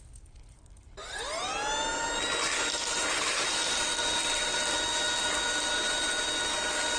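A Shark DuoClean vacuum switches on about a second in, its motor whine rising in pitch as it spins up, then runs with a steady high whine. Its floor head picks up Cheerios off the tile, with a short spell of rattle and crunch around two and a half to three and a half seconds in.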